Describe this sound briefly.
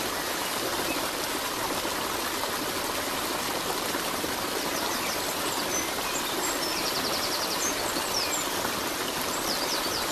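Steady rushing of a flowing stream.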